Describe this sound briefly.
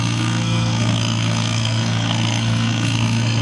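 Tractor engines idling steadily in a staging line, a constant low drone with no revving.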